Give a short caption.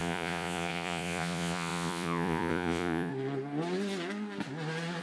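Škoda Fabia Rally2 rally car's turbocharged four-cylinder engine, its pitch rising and falling in steps with gear changes as it brakes and accelerates through a hairpin on tarmac.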